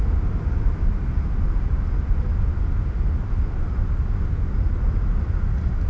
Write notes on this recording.
dry leaf, slowly sliding with night winds ...